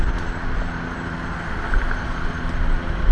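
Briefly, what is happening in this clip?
Steady road traffic noise from passing vehicles, with gusts of wind rumbling on the microphone.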